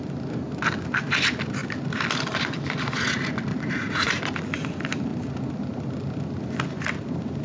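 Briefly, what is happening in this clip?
Crinkling of foil sachets and clear plastic amenity packets being handled in a wooden drawer, in scattered short crackles.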